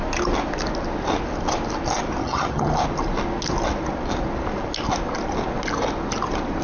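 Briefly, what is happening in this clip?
Close-miked chewing and biting of fried tofu and fried sausage pieces from a bún đậu mắm tôm platter, with many small sharp crackles throughout.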